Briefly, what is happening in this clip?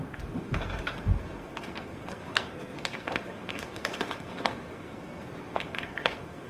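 Small clear plastic parts bag being handled and opened by hand: a run of light crinkles and sharp clicks.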